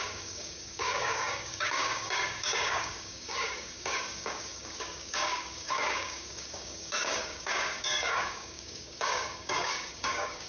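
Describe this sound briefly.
Corn kernels frying in butter in a pan, sizzling from the moment they go in.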